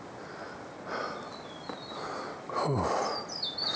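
A hiker's heavy breathing after a steep uphill climb: soft puffs of breath, then a falling "ooh" about three seconds in. A bird's thin whistled notes sound faintly near the end.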